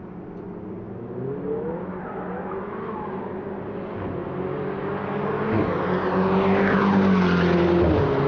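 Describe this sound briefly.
Ferrari 488 GTB's twin-turbocharged 3.9-litre V8 accelerating hard past, the engine note climbing in pitch.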